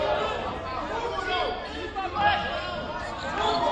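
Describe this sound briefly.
Basketball dribbled on a hardwood gym floor during live play, the bounces echoing in the large gym, with players and spectators calling out and talking throughout.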